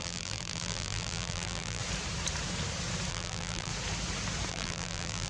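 Steady outdoor background hiss with a rain-like texture, with a faint click about two and a half seconds in.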